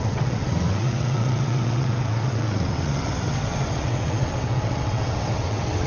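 Yamaha MT-03 motorcycle engine running under way, with a dense rush of riding noise over it. The engine note rises about a second in and eases off again about two and a half seconds in.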